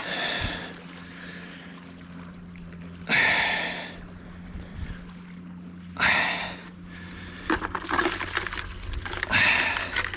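Water splashing and pouring off in short bursts about three seconds apart, with a run of crackling clicks in the second half, as a crayfish lift net is handled just after being hauled out of the reservoir.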